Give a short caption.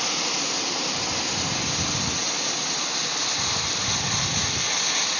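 Dry ice blaster nozzle blasting painted car bodywork at 60 PSI air pressure: a continuous loud hiss of compressed air and dry ice, steady in level, with an irregular low pulsing underneath.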